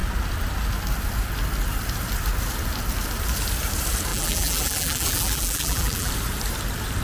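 Outdoor ambience: wind rumbling on the microphone under a steady hiss, which swells for a couple of seconds about halfway through.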